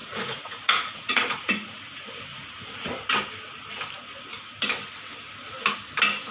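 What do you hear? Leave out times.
Steel spoon scraping and clinking irregularly against a black kadai while stirring soya chunks in a sauce just thickened with cornflour slurry, over a steady sizzle from the gas flame.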